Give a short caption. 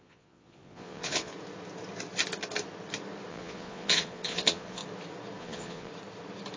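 Scattered sharp plastic clicks: a small DIN-rail switch flipped off and back on, and a plug-in relay pulled from and pressed into its socket, over a steady low hum.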